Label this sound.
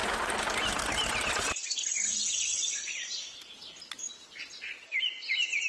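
flour grinder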